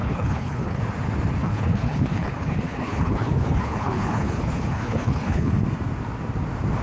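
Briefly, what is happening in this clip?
Road traffic on a bridge.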